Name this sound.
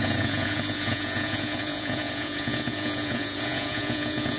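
electric motor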